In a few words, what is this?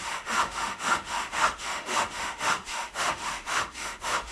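hand saw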